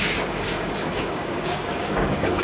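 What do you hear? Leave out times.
Door being shut and latched by hand: a few sharp clicks and knocks of the door and its fittings.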